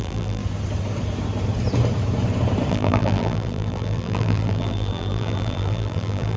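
Steady low mechanical rumble of vehicle engine noise, swelling slightly two to three seconds in, with a few faint ticks from a cat lapping milk off a plate.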